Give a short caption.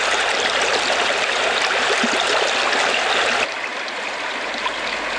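Shallow stream rushing steadily over rocks, a dense, continuous water noise.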